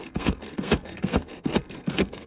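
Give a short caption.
Manual hand-operated food chopper chopping onion: after a couple of single clicks as the lid goes on.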